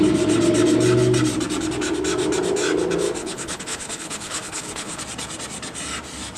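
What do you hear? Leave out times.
A soft pastel stick scratching and rubbing in repeated strokes across rough Fabriano soft-media paper as the dark fur is shaded.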